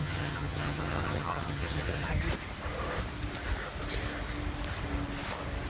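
Footsteps on grass with the handling rustle of a handheld camera as its holder walks, irregular soft thumps, with faint voices in the background.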